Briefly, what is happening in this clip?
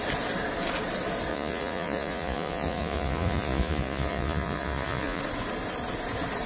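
Scale RC crawler with a brushed 45T motor, its electric drivetrain whirring as it drives over gravel and dry grass, under a steady hiss with low rumbling gusts of wind on the microphone.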